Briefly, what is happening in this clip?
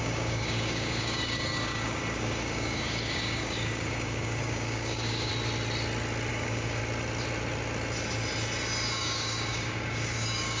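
Old farm tractor engine running steadily at a constant speed.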